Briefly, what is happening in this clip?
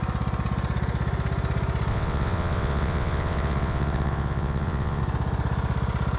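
Troy-Bilt riding lawn mower's Kohler engine running steadily.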